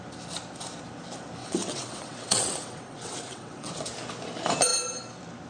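A cardboard box being handled and unpacked, with a few separate knocks and a short metallic clink near the end, from the metal surface gauge inside it.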